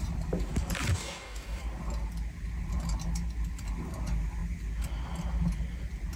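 Near-quiet room tone with a low hum, broken by a few faint clicks and one soft knock about a second in.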